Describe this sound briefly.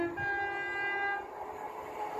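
Passenger train's two-tone horn: a short low note.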